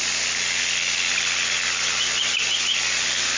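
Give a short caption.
Bald eagles calling.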